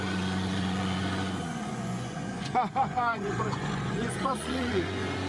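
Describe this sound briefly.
Off-road vehicle engine heard from inside the cab, revving up and down repeatedly as it drives through deep swamp mud, with a few sharp knocks from the body.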